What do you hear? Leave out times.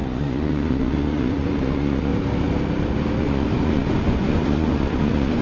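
Motorcycle engine running at road speed.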